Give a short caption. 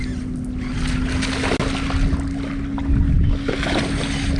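Bass boat's electric trolling motor humming steadily over wind on the microphone.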